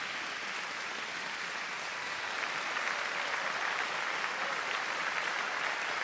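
Crowd applause, the clapping growing denser and a little louder about two and a half seconds in.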